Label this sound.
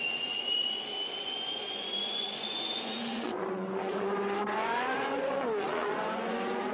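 race car engine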